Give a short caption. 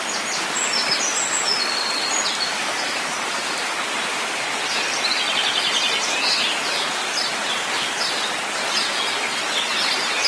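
A small stream running steadily over rocks, with birds chirping high and briefly several times.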